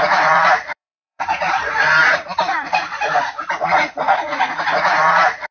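A flock of domestic geese and ducks calling, with many pitched calls overlapping without a break. The sound cuts to silence twice for about half a second, once about a second in and once near the end.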